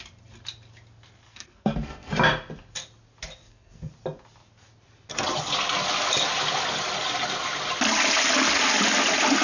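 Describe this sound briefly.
A few light plastic clicks and knocks as the push button and ceramic cistern lid are fitted.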